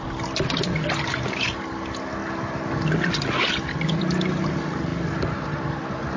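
A hand splashing and rummaging in the water of a collapsible bait bucket to catch a small live shrimp, in two spells of short wet splashes. A steady low hum runs underneath.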